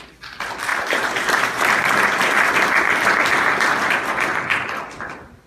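Audience applauding, building up over about a second and dying away near the end.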